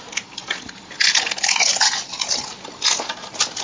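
Close-miked crunching of crisp fuchka (pani puri) shells as they are bitten and chewed, with a dense burst of crackling a little after a second in and another crunch about three seconds in.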